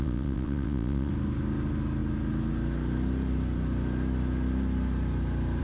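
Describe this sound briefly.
CFMOTO ATV engine running while the quad is ridden along a gravel track.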